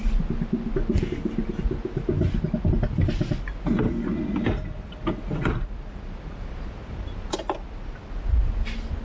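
Rustling and handling noise from a handheld camera being carried, broken by a few sharp clicks, the loudest about four and a half and five and a half seconds in.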